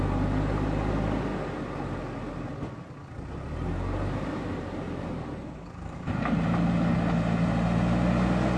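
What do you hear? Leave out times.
JCB backhoe loader's diesel engine working under load as the front bucket pushes and levels rubble.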